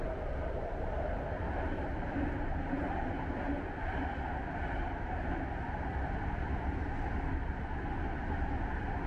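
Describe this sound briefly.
BART train running between stations, heard from inside the passenger car.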